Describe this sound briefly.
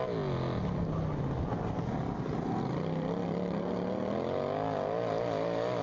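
Racing lawn tractor's engine heard from on board, revving up and down in long swells.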